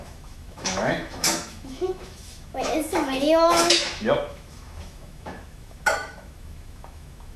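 A young child talking in two short stretches, with a single sharp click about six seconds in, over a low steady hum.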